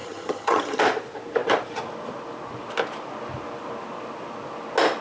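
Small knocks and clicks of art supplies being handled on a work table: a few about half a second in, and one sharper, louder knock near the end.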